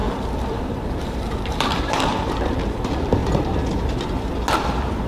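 Badminton rally: a few sharp racket strikes on the shuttlecock, one right at the start, two close together around one and a half seconds in and one near the end, with players' footsteps thudding on the court over steady hall noise.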